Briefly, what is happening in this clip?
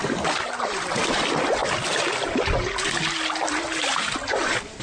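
River water splashing and churning around a Mahindra Bolero's tyres as it drives through a shallow river, in a run of irregular splashes.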